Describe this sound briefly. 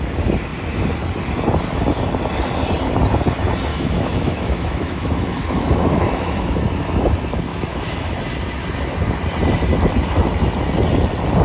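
Light single-engine propeller airplane taking off, its engine running steadily at takeoff power.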